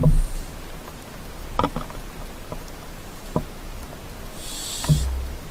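Barn owl hissing: two short, breathy hisses, a faint one near the start and a louder one about four and a half seconds in, with a few faint clicks and knocks between them.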